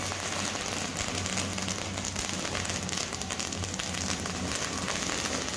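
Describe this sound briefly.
A long string of firecrackers crackling continuously, with a steady low engine hum beneath.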